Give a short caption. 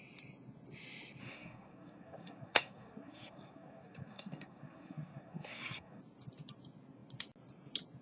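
Hand dental scaler clicking and scraping against a lower molar inside the mouth: faint, irregular sharp clicks.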